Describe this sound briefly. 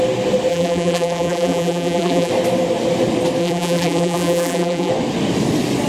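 Kintetsu 22000 series limited express electric train pulling out of an underground station. A steady whine from its electric drive.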